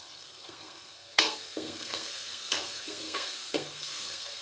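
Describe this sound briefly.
Chopped tomatoes sizzling in hot oil in a metal kadhai as an onion-tomato masala fries.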